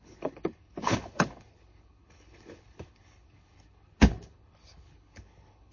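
Handling knocks: a hard plastic tool case and two cordless impact wrenches being moved and set down on a workbench, a string of clunks with the heaviest thump nearly four and a half seconds in and another near the end.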